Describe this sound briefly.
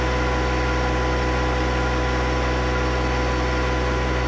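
John Deere 1025R compact tractor's three-cylinder diesel engine idling steadily.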